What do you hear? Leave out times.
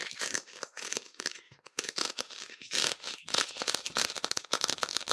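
Fingernails scratching, rubbing and tapping on an artificial pumpkin and a plastic skull mask held close to the microphone.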